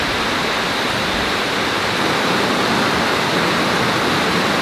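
Steady rush of flowing water from a shallow rocky forest stream.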